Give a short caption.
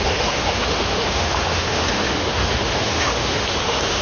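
Small backyard stream trickling, a steady water sound.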